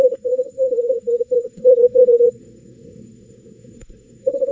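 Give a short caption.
Simulated CW contest audio: fast Morse code, keyed at around 40 words per minute, in short bursts of exchanges from two radios. Most runs are at a higher pitch and a few at a lower one, over a narrow filtered hiss of band noise. A few faint clicks sound in between.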